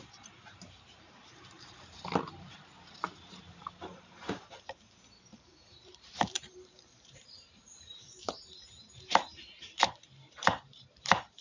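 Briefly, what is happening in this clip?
Kitchen knife slicing okra pods on a wooden chopping board, the blade knocking the board with each cut.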